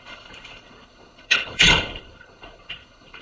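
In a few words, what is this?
kitten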